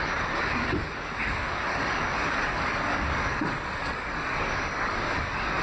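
An R46 subway car running at speed, heard from inside: a steady rush of wheels on rails and air, with a couple of short knocks, the sharpest about three and a half seconds in.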